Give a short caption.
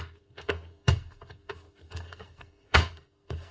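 Plastic and metal parts of a Makita DBN600 cordless nail gun clicking and knocking as its housing and cylinder are fitted back together by hand, with a faint steady hum behind.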